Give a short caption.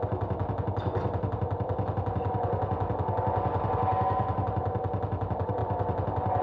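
Live amplified noise from a DIY metal contraption run through distorted effects pedals: a rapid, rattling low pulse under sustained feedback tones that shift slightly in pitch.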